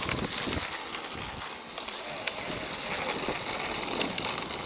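Electric RC aerobatic plane taxiing on asphalt, its brushless motor and propeller turning at low throttle, over a steady high-pitched insect buzz.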